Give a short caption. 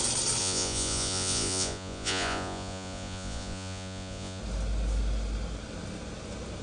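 Clear polyolefin shrink film being handled and heat-sealed around a pig ear on a shrink-film sealer.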